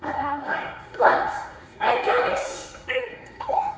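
Young children's excited high-pitched squeals and shrieks, five short outbursts with no clear words, the loudest a little over one and two seconds in.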